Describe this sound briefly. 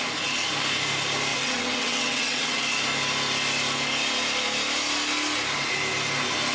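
A handheld power tool running steadily against the steel frame of an International Scout 800, with a steady high whine over a rough grinding noise.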